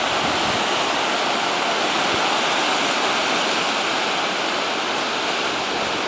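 Ocean surf: waves breaking and washing up the beach, a steady hiss.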